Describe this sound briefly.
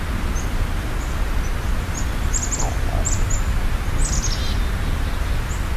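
Background ambience.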